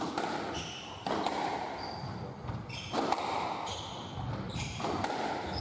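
Squash rally: the ball struck sharply by rackets and slapping off the court walls about once a second, echoing in the court, with short high squeaks of shoes on the wooden floor between the shots.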